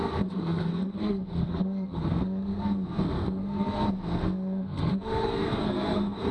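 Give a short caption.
Rally car engine running hard at speed, heard from inside the cabin over constant tyre and road noise on a snow stage.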